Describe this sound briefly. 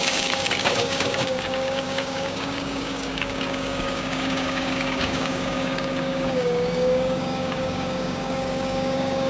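JCB backhoe loader running steadily at work, with a steady engine hum and whine.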